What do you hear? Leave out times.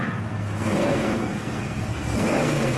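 Muscle car engines at a drag strip: cars launching and accelerating away, engine pitch climbing and falling through gear changes, with steadier stretches of engine running and revving between runs. The sound changes abruptly a few times as one car gives way to the next.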